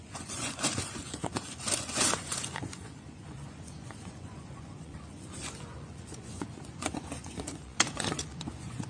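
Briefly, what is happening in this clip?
Handling and rustling sounds as a canvas shoe and its tissue paper wrapping are moved about, with scattered light clicks.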